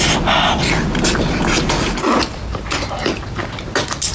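Wet chewing and mouth sounds of someone eating a whole chili-sauced octopus, with a few short sharp clicks in the second half.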